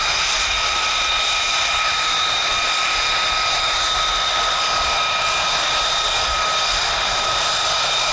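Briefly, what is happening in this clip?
F-35A Lightning II's single turbofan jet engine running at low taxi power, a steady high whine made of several even tones.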